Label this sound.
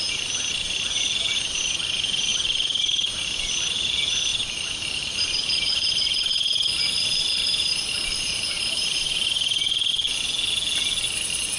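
insects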